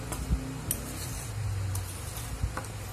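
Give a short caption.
Spoon and plastic fork scraping and tapping in a foil-lined takeaway food tray while eating, with scattered sharp clicks over a steady low hum.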